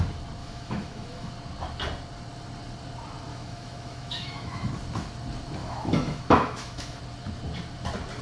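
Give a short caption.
Kittens scampering and wrestling.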